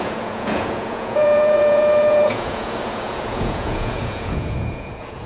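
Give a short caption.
Kintetsu 3220 series train running, heard from inside the car: steady rail and running noise from its Hitachi IGBT VVVF-driven motors.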